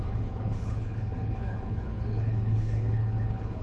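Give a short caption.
Steady low electrical hum of refrigeration and ventilation machinery, as from the open refrigerated display cases.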